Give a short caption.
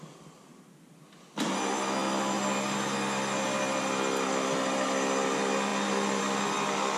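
Escalera electric stair-climbing dolly's motor running as the empty dolly climbs carpeted stairs, in three runs.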